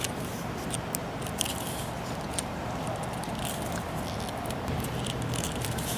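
Leather lace being wound around a PVC pipe bow handle: faint rubbing and small scattered clicks of lace and fingers on the pipe, over a steady low hum that grows slightly about four and a half seconds in.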